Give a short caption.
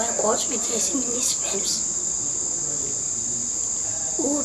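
Crickets chirring in a steady, high-pitched trill.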